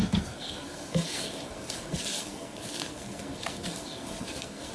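Silicone spatula stirring wet, sticky pizza dough in a glass bowl: soft squelching and scraping, with a few dull knocks in the first second or so.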